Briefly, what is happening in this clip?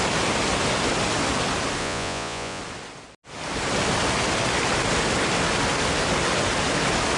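Waterfall water rushing in a steady, even roar.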